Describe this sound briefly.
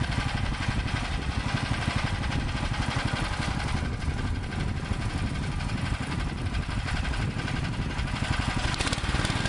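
Prototype snowmobile's 13 hp four-stroke engine idling steadily.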